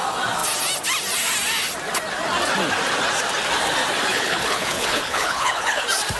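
Studio audience laughing and applauding.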